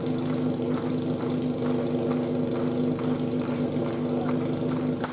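Fire-sport pump's engine running steadily at idle, with a short sharp crack about four and a half seconds in.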